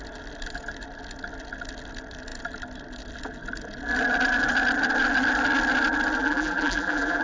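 Niubike electric power-assist motor on a road bike whining steadily, with wind rumble on the microphone. About halfway in the whine grows louder for a few seconds as the bike picks up speed, then drops back.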